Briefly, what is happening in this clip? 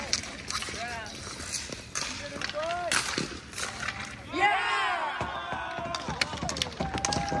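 Players shouting and calling out during an outdoor ball hockey game, with sharp clacks of sticks and ball on asphalt and concrete boards.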